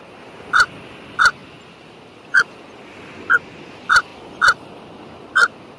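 A series of short, sharp animal calls, about ten of them at uneven intervals of half a second to a second, over a faint steady hiss.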